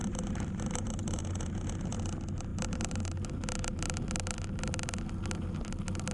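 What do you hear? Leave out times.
Riding noise from a cyclocross bike on a snowy trail, picked up by a camera mounted on the bike: a loud steady rumble of tyres and wind on the microphone, with frequent small rattles and knocks as the bike goes over the rough ground.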